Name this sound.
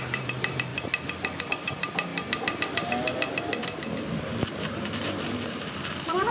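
hammer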